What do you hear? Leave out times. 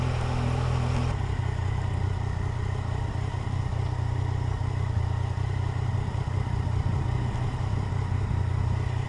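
Motorcycle engine running steadily while riding along a dirt track.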